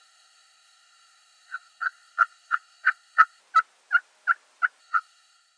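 A series of about eleven hen turkey yelps, evenly spaced at about three a second, made on a hand-held turkey call.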